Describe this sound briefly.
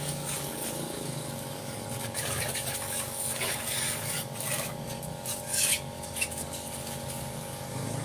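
A 12-volt DC mini pump pressure washer running with a steady whine while its water jet hisses and spatters on a motor scooter.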